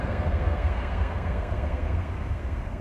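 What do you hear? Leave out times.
Airbus A321-231 jet airliner's twin IAE V2500 turbofans: a loud, deep rumble with a broad roar above it, fading steadily as the aircraft rolls away down the runway.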